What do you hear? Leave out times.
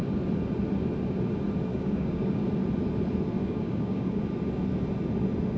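Steady drone of a small passenger plane's engines and airflow heard from inside the cabin in flight, with faint steady whines over it.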